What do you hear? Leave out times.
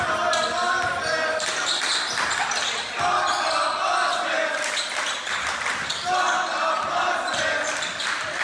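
Basketball bouncing on a hardwood gym floor during play, with repeated sharp thuds, under shouting voices of players and spectators echoing through the gym.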